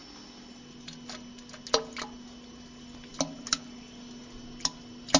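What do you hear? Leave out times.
Water dripping into a toilet bowl.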